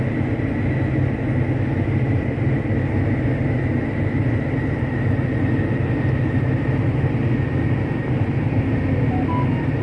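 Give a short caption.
Steady low hum inside a parked 2016 car's cabin.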